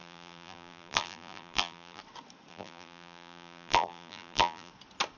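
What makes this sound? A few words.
machete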